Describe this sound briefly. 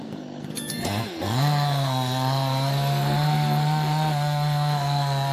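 Two-stroke chainsaw running at full throttle as it cuts into a tree trunk, its pitch dipping now and then.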